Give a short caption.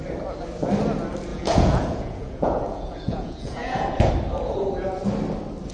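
Cricket balls striking bat, pads, mat and netting in an echoing indoor practice hall: about five sharp knocks at uneven intervals.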